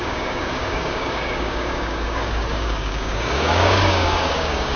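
Triumph Acclaim's Honda-built 1.3-litre four-cylinder engine with twin carburettors, running cold at a lumpy tick-over just after its first start following restoration. It grows louder for a moment about three and a half seconds in. The uneven idle is put down to the ignition timing being slightly out, probably.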